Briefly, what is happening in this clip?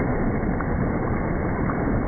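Slowed-down sound of a dive splash and churning swimming-pool water.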